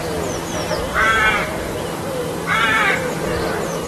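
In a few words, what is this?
crow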